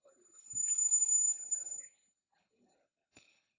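A single piercing high-pitched whistle from the video call's audio: acoustic feedback that swells up, holds for about two seconds and fades away. A sharp click follows near the end.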